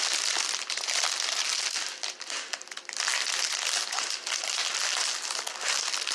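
Plastic bubble mailer crinkling in bursts as it is handled and pulled at.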